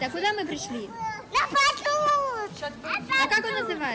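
High-pitched voices of young children babbling and calling out, with a louder, rising-and-falling call about halfway through.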